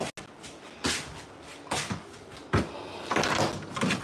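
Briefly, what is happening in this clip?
A series of short knocks and rustles of household handling noise, close to the phone's microphone.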